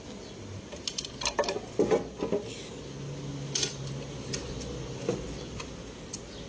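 Scattered metallic clinks and knocks of hand tools and parts against an engine block and timing chain cover, with a cluster of louder knocks about one and a half seconds in.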